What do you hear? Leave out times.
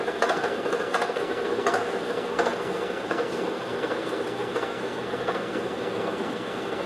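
A milling machine's involute gear cutter is cutting a tooth space in a spur gear built up with silicon-bronze TIG weld, under power feed. It makes an even, rhythmic knocking chatter over a steady machine hum, the sound of an interrupted cut taken conventionally rather than climb-milled.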